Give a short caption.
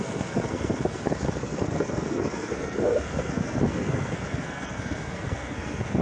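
Surf breaking and washing up the beach, with wind buffeting the microphone in a steady, fluttering rumble.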